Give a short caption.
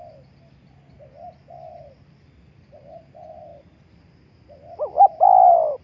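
Spotted dove cooing.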